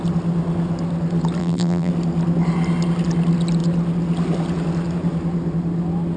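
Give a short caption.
A steady low motor hum with no change in pitch.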